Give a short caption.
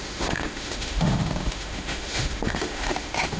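Irregular rustling, scraping and sharp clicks of close handling among a small dog's fluffy bedding.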